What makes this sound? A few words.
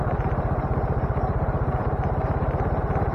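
motorcycle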